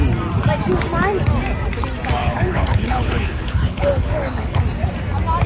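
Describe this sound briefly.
Voices of volleyball players and spectators talking and calling out across the grass courts, no words clear, with a few sharp taps and a steady low rumble underneath.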